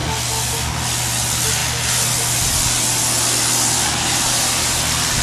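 Electric pressure washer running: a steady motor-and-pump hum under the hiss of the water jet spraying, the hiss growing stronger about two seconds in.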